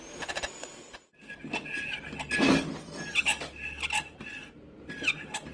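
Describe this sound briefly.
Hammer blows on a steel drift driving a valve guide into a diesel engine cylinder head.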